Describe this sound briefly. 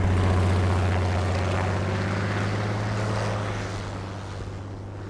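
Ski-equipped propeller plane taking off from the snow.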